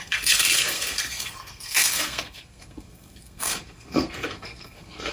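A crunchy hard-shell taco being bitten and chewed: the shell crunches several times, the sharpest crunch about two seconds in, between softer chewing sounds.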